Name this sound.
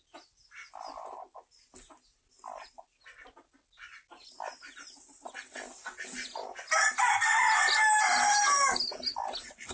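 rooster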